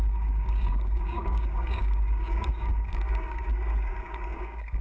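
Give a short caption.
Loud, steady wind buffeting on the microphone of a camera carried by a mountain biker riding down a rough dirt trail, mixed with the bike's knocking and rattling over the ground.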